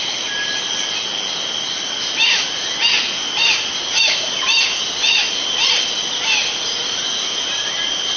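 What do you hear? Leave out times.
Rainforest ambience: a steady high-pitched drone of insects.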